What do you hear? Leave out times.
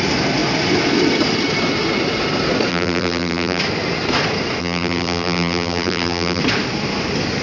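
Road-rail tractor's engine growing louder as it approaches on the track, towing a flatcar and a passenger coach.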